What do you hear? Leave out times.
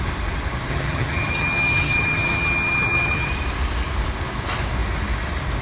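Flying Scotsman, an LNER A3 steam locomotive, and its train of carriages arriving.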